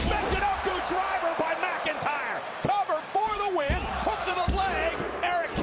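A wrestler is slammed onto the canvas of a wrestling ring, a heavy thud just after the start, with further thuds about two and a half and three and a half seconds in. Under the thuds, an arena crowd shouts and cheers throughout.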